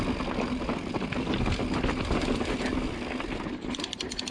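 Mountain bike riding over rough trail: tyre and rumble noise with the bike's frame and parts rattling over the ground. A rapid run of sharp ticks comes near the end.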